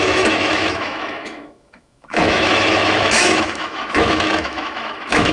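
CTC280 bench lathe's motor and headstock gearing starting abruptly, running with a steady hum for about two seconds, then winding down and stopping. About two seconds in it starts abruptly again and runs on, getting louder briefly about five seconds in.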